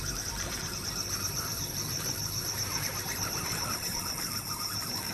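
Spinning reel's drag giving a steady high-pitched buzz as line peels off under a running fish: a hooked skipjack tuna taking line as it heads for the bottom.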